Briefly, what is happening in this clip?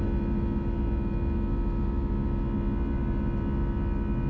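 Airbus A320 jet engines spooling up to takeoff thrust, heard from inside the cabin.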